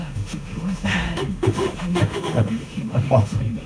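Low, indistinct talking, with faint sounds from young puppies.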